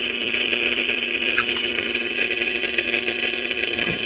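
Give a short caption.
Steady mains hum with a hiss over it from the freshly powered vacuum-tube chassis of a 1938 Zenith Radio Nurse, the old set warming up with no signal yet coming through.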